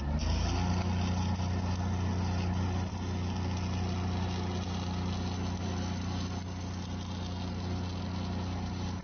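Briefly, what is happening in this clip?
Stick welding with a 1/8-inch ESAB 7018 electrode at about 124 amps.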